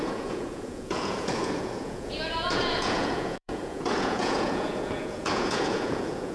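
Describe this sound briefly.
Tennis ball struck by rackets and bouncing on the court, each knock echoing in a large indoor tennis hall.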